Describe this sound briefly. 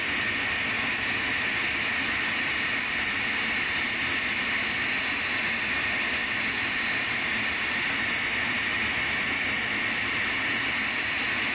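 Twin CFM56-3 turbofan engines of a Boeing 737-300 running steadily: a loud, even rush of jet noise with a thin high-pitched turbine whine over it.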